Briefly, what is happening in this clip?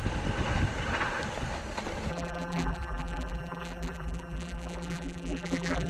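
Wind buffeting the microphone as a mountain bike rides a rough dirt trail, with a steady rumble of tyres and scattered knocks and rattles from the bike.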